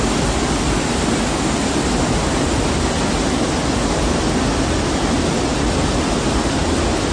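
Storm water pouring steadily through a leaking ceiling and splashing onto tables and the floor, a constant rushing with no break.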